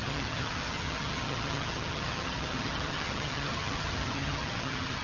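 Steady rush of rain falling outdoors, with an uneven low rumble underneath.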